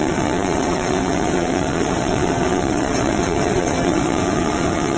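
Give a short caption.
Heidelberg paper folding machine running steadily: a constant mechanical hum with a steady whine from its motor, rollers and air pump.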